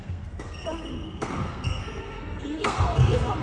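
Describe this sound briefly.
A badminton rally: rackets striking the shuttlecock in several sharp hits.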